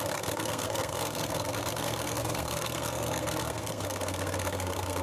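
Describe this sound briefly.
Sand drag vehicle engines: a drag truck's engine running.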